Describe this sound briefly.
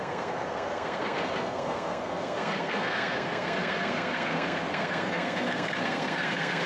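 Razor Crazy Cart XL with an upgraded 1000 W electric motor being driven hard and drifted on rough asphalt: a steady, loud rolling rattle of its hard wheels and casters on the pavement.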